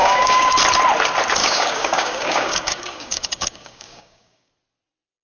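Audience applauding and cheering, with shouted whoops over the clapping. The clapping thins to scattered claps and dies away about three and a half to four and a half seconds in.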